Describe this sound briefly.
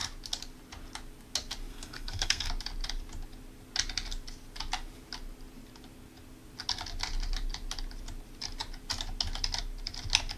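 Typing on a computer keyboard: bursts of rapid keystrokes separated by short pauses, over a steady low hum.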